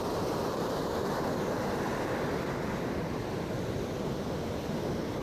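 Gentle ocean surf breaking and washing up a beach: a steady, even rushing of small waves.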